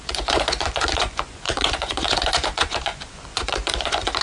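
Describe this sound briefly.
Typing on a ROYCHE Disney Mickey Mouse retro membrane keyboard with round typewriter-style keycaps.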